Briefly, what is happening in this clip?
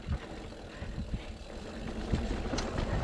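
GT Sanction enduro mountain bike riding fast down a rough, rocky trail. Wind buffets the chest-mounted microphone, and tyres, chain and suspension rattle and clatter over the ground.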